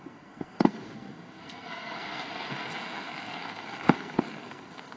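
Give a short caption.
Aerial fireworks going off.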